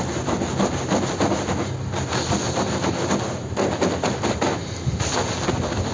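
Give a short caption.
Push broom scrubbing a wet, soapy rug on a tile floor: bristles swishing back and forth through the foam.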